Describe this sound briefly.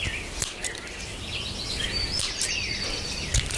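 Wooden hand loom knocking as wool is woven.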